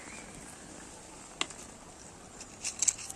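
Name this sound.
leaves rustling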